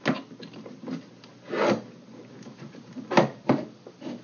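Handling noise while an aquarium circulation pump is switched back on: a few short scrapes and knocks, the longest a rasping scrape about two seconds in.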